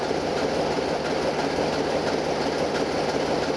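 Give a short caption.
LDH45 diesel-hydraulic shunting locomotive running steadily as it moves slowly with a tank wagon.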